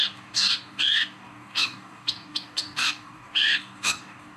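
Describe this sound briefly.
Brown-throated sunbird calling over and over.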